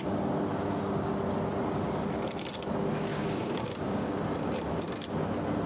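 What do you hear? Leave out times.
Coconut deshelling machine running with a steady motor hum, its spinning cutter scraping and cracking against coconut shell again and again as the kernel is prised out.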